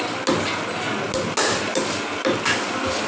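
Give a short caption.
A large knife cutting a black pomfret on a wooden log chopping block: about a dozen sharp knocks of the blade into fish and wood at uneven intervals.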